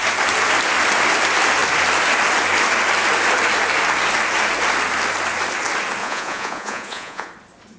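Audience applauding, starting at once and fading away about seven and a half seconds in.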